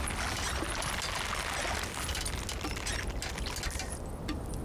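Water pouring and trickling at a stone well as a pot is drawn up by rope and pulley, with scattered small clicks and creaks. The water sound thins out for about a second and a half near the end.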